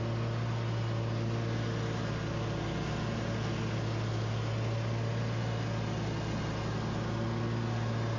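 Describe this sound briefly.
Lawn mower engine running at a steady speed, a constant hum with no change in pitch.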